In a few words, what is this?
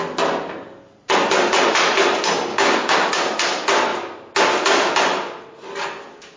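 hammer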